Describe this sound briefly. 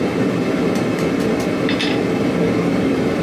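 A few light metallic clicks.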